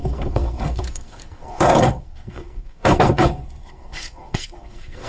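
Metal bar clamps and wooden boards being handled on a workbench: light knocks and rattles, with two louder clatters about two and three seconds in.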